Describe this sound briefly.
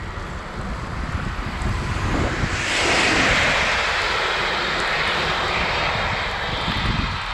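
Wind buffeting the microphone on a moving bicycle.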